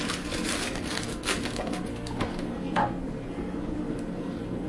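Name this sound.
plastic packaging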